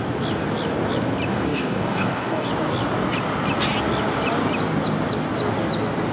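A bird calling in two runs of short, falling notes, about three to four a second, with one sharp high chirp in between, over a steady background hiss.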